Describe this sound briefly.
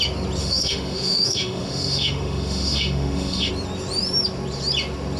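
Red-tailed hawk calling at the nest.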